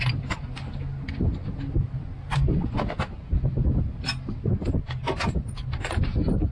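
Metal hand tools and hardware clinking and knocking in irregular clicks while a front shock absorber is being bolted in.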